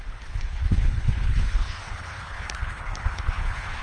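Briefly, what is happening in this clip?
Wind gusting through dry grass and brush, swelling and fading in waves.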